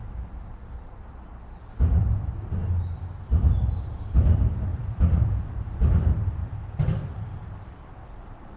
Norwich Southern Bypass, Norwich, UK - Underneath A47 Roadbridge
Recorded with a Zoom H1n with 2 Clippy EM272 mics arranged in spaced AB.
East of England, England, United Kingdom